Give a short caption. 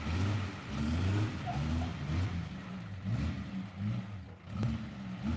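Old 4x4's engine running on a cold first start after twelve years standing, revved up and down again and again.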